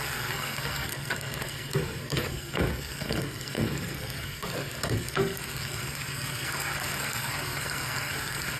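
Stir-fry of chicken, sugar snap peas, broccoli and rice noodles sizzling in a frying pan, with a spatula tossing the food and knocking against the pan a dozen or so times in the first half; then steady sizzling.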